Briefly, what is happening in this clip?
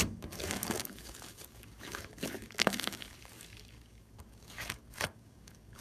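Slime being squeezed, poked and stretched by hand, giving irregular sticky clicks and crackles in bursts.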